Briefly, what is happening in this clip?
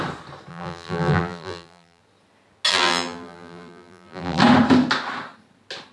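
Aluminium pots and lids being handled and set down on a wooden floor: a series of about six separate clunks and scrapes.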